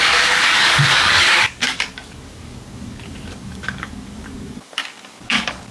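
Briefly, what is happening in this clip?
HO scale model diesel locomotive (Athearn SD70ACu) running along sectional model track: steady rolling and small-motor noise.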